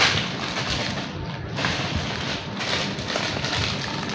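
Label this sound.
plastic bag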